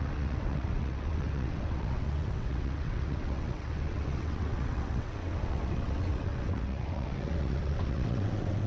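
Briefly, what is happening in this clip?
Wind rushing over the microphone on a moving motorcycle in the rain, over a steady low engine hum and the noise of tyres and traffic on wet road.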